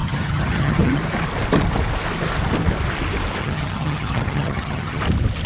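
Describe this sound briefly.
Wind buffeting the camera microphone over water rushing past the hulls of a Weta trimaran under sail.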